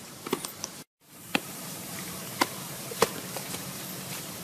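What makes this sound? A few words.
mud scooping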